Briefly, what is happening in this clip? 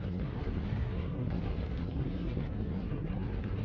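Wind and road noise from a car driving on wet roads: a steady, deep rushing noise with no breaks, heaviest in the low end.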